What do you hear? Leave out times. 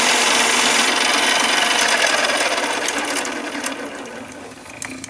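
Mini lathe running with its tool cutting 12L14 free-machining steel.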